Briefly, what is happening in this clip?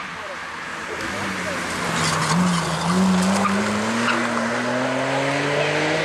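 Rally car engines driven hard through a tight bend one car after another, each revving up in rising steps and dropping sharply in pitch at each gear change or lift, over tyre noise on tarmac.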